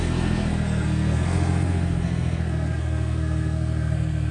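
Toyota SUV engine running steadily at low revs during a steep off-road dirt climb, a deep, even drone.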